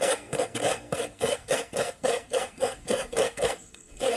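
A half coconut scraped by hand against the serrated metal blade of a bench-mounted coconut grater, grating out the fresh white meat: quick rasping strokes, about four a second, with a brief pause near the end before they start again.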